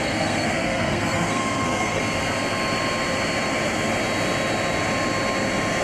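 The General Electric CF6 turbofans of a McDonnell Douglas DC-10-30 trijet running as it taxis: a steady rush of jet noise with a constant high whine.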